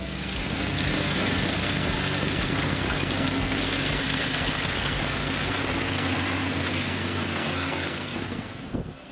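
Heavyweight plate compactor running as it is pushed over a Type 1 MOT crushed-stone sub-base, compacting it. Its steady engine drone starts just after the beginning and dies down about a second before the end.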